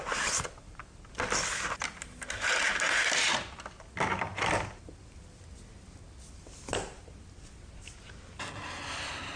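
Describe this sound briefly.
Plastic highlighter caps clicking off and on with single sharp clicks, between short stretches of highlighter tips scratching across paper as colours are swatched.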